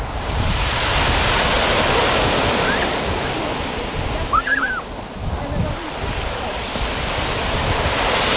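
Small sea waves washing onto a sandy beach, the surf swelling twice, with wind buffeting the microphone as a low rumble underneath.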